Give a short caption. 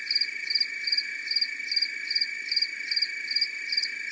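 Night insect chorus fading in.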